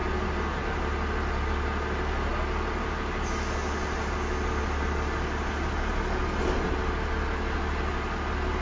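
KiHa 40 diesel railcar's Cummins DMF14HZ straight-six diesel engine idling steadily with a low hum. A high hiss starts about three and a half seconds in, and there is a brief knock near seven seconds.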